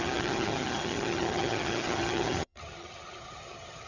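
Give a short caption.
A floor-cleaning machine's vacuum motor running loud and steady.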